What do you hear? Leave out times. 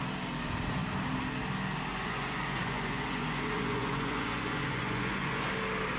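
Heavy diesel engines of a crawler excavator and a tipper truck running steadily.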